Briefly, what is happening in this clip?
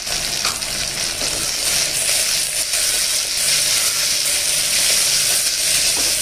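Chopped onions, with green chillies and curry leaves, sizzling steadily in well-heated oil in an aluminium pressure cooker pan. A few light clicks and scrapes come from the utensils.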